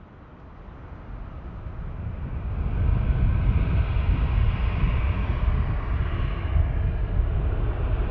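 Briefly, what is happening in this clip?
Jet engines of an Airbus A380, four Rolls-Royce Trent 900 turbofans, running at taxi power: a steady deep rumble with a hiss on top.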